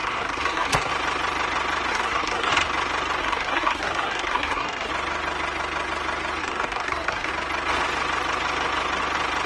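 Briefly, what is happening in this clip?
Miniature DIY model tractor running steadily with a small engine-like drone, with a few short clicks along the way.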